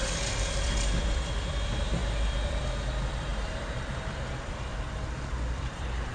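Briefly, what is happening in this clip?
Electric trams running on street track: rolling noise.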